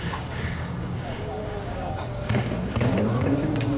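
Champagne corks popping: two loud pops about half a second apart, about two and a half seconds in, followed by a couple of lighter clicks.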